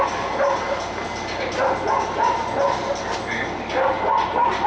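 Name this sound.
dog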